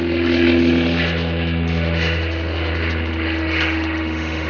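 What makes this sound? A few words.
engine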